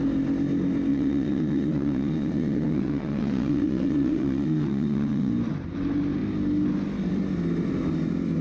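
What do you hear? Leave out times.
Snowbike (a dirt bike fitted with a snow track kit) engine running under load as it climbs through snow, its pitch rising and falling as the throttle is worked.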